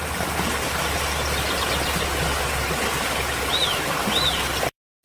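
Small woodland stream running over stones, an even rush of water over a steady low rumble. Two short high chirps come about three and a half seconds in, and the sound cuts off suddenly just before the end.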